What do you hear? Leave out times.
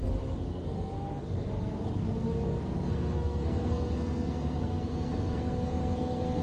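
Rear engine and Voith automatic gearbox of a 2012 MAN Lion's City G NG313 CNG articulated bus, heard from inside right above the engine, pulling under load.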